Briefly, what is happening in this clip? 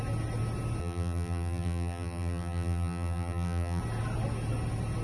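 Twin-engine jet airliner's engines at taxi idle: a steady low rumble with a faint high whine over it.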